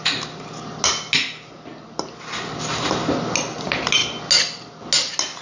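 Metal fork and spoon clinking and scraping against a plate while eating, heard as scattered short clicks and knocks.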